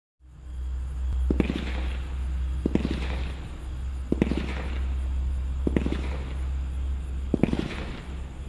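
Brothers 'Saturday Night Special' 36-shot 500-gram fireworks cake firing shots one at a time: five launch thumps about a second and a half apart, each sending up a flaming comet with a short hiss after it. A steady low rumble runs underneath.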